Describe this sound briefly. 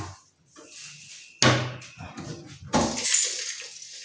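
Hand work on the edge of a plywood cabinet panel.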